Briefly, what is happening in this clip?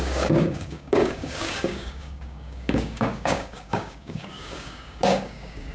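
Cardboard fat pack box being handled and opened: irregular scrapes, taps and rustles of cardboard and paper as the player's guide is pulled out and the lid lifted off.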